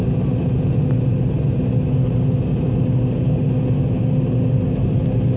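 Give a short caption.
Cabin noise of a McDonnell Douglas MD-88 climbing after takeoff: its rear-mounted Pratt & Whitney JT8D turbofans and airflow make a steady low drone.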